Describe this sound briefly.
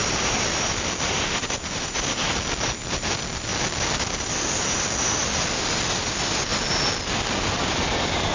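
Turbojet engine of an RC model jet running on a static thrust test.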